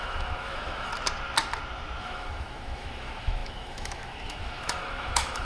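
Rubber bands being stretched and hooked onto the wooden barrels of a hand-cranked rubber-band gatling gun, with a few sharp clicks and snaps spaced apart and low bumps of handling on the wood.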